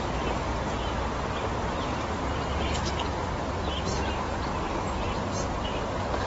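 Footsteps walking down wet concrete steps, with faint short bird chirps over a steady low outdoor rumble.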